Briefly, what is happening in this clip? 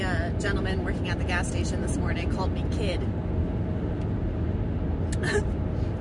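Steady road and engine rumble of a Dodge Grand Caravan minivan cruising on a highway, heard from inside the cabin.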